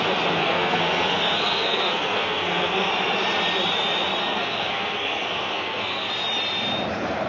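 Football stadium crowd noise: thousands of fans chanting and shouting in a steady, dense roar, with a few brief high whistles over it.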